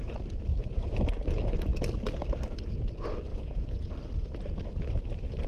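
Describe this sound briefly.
Mountain bike rolling down a dirt trail: tyres on loose dirt and leaves, with the chain and frame rattling and clicking over the bumps and a steady rumble of wind on the microphone.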